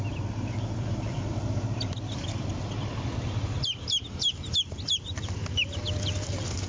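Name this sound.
chick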